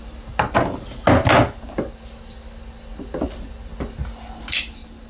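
Folding pocketknives being handled: a few scattered clicks and knocks, the loudest pair about a second in, and a sharp click near the end.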